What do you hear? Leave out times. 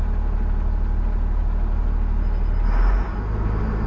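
330 hp Caterpillar diesel engine of a motorhome running just after start, a steady low drone.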